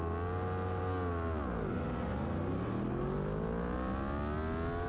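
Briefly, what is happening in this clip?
Yamaha R1 superbike's inline-four engine launching from a race start, heard from the onboard camera.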